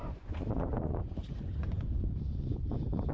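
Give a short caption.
Wind buffeting an action camera's microphone.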